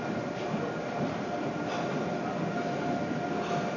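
Steady background hum of a gym room, holding a few steady tones, with a few faint brief clicks about a second apart.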